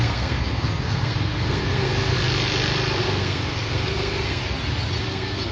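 Steady low rumble of a running engine, like a motor vehicle idling close by.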